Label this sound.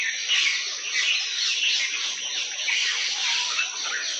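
birds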